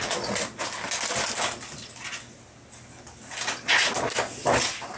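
Paper rustling and handling noise as a picture book is moved and put down, in two spells of irregular rustles.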